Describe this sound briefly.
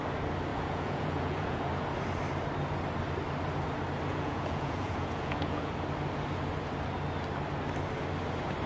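Steady low drone of a passing 1,000-foot Great Lakes ore freighter, a constant deep hum under a broad rumble that does not change.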